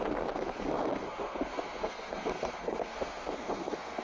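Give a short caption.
New Holland TX68 Plus combine harvester running while cutting wheat, heavily buffeted by wind on the microphone in irregular gusts.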